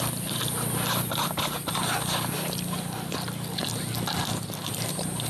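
Hands rubbing thick, wet masala paste into a whole raw chicken on a steel plate: soft, irregular squelches and sticky smacks.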